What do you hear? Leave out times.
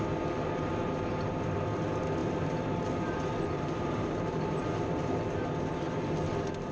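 New Holland T4.100 tractor's diesel engine running steadily under heavy load while pulling a five-shank chisel plow.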